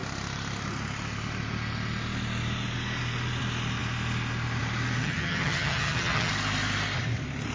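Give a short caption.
ATV engine running under load.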